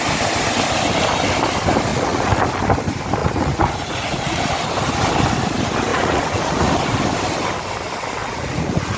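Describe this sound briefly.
Small sea waves breaking and washing up over a sandy shore.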